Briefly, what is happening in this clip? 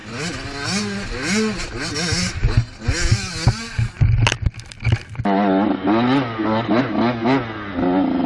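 Dirt bike engine revving up and down repeatedly as the rider accelerates and shifts.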